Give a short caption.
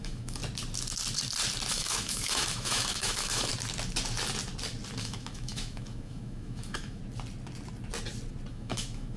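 Foil wrappers of hockey card packs crinkling and tearing in three loud bursts, with light clicks of cards being flicked and sorted in between.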